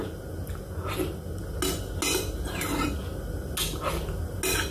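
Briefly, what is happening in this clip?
Metal spoon clinking and scraping against a ceramic soup bowl while eating, in irregular sharp clinks.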